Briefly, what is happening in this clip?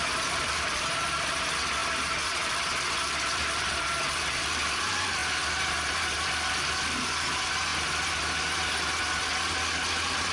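Race boat's engine running steadily at low speed under a constant hiss, heard from on board.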